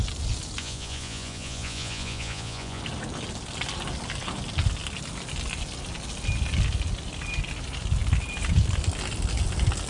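Water from a garden hose spraying onto a car's bodywork: a steady hiss of water hitting the metal and glass as the car is washed.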